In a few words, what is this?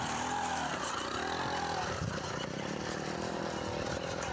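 vehicle engine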